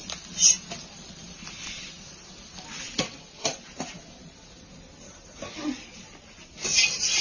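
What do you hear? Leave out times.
Chunks of potato hitting hot oil in a metal wok.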